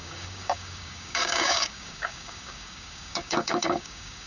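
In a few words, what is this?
spoon stirring pot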